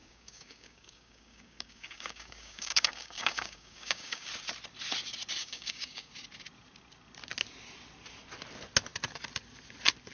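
Plastic Blu-ray case and its paper cover insert being handled: rustling and crinkling of the paper against the plastic, with scattered clicks and snaps of the case, the sharpest several coming in the last few seconds.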